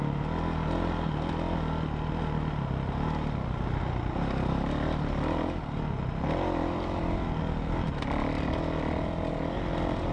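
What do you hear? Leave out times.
A dirt bike's engine, heard up close from on the bike, racing around a motocross track: the engine note rises and falls again and again as the throttle opens and closes through the turns and jumps.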